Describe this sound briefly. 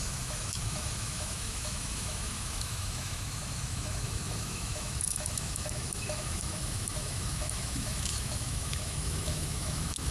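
Pond-side outdoor ambience: a steady low rumble with a faint trickle of water from a small weir.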